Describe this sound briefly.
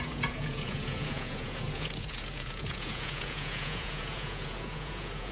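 Hot oil sizzling and frying in a large aluminium cooking pot as a ladle stirs it.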